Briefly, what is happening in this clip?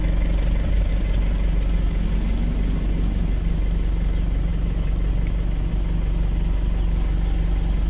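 Car engine idling steadily, heard from inside the vehicle's cabin.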